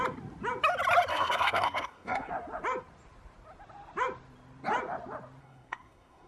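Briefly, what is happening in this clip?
A flock of white domestic turkeys calling, with short clucks and yelps throughout.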